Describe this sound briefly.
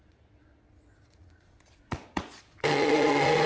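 Electric orbital sheet sander with a rectangular pad sanding a wooden tabletop.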